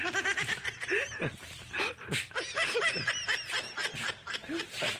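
A person laughing in quick, repeated bursts, with higher-pitched giggles around the middle.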